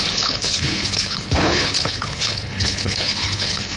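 Close-up chewing and mouth noises of someone eating a wrapped sandwich, with small clicks and a light crinkle of its paper wrapper. A heavier thump about one and a half seconds in.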